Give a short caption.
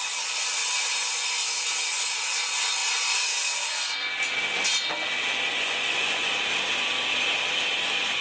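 Table saw switched on and ripping a mahogany board lengthwise.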